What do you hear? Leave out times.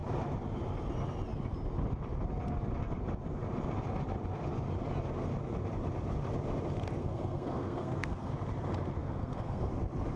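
Millennium Force, an Intamin steel giga coaster, running at speed, recorded from a rider's seat: a loud, steady rumble of the train's wheels on the steel track mixed with rushing wind.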